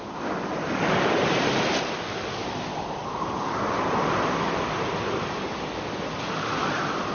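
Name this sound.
sea waves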